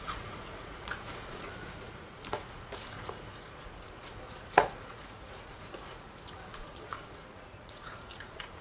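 Eating by hand: fingers squishing and mixing rice and curry on a plastic plate, with chewing and scattered sharp wet clicks, the loudest about five seconds in.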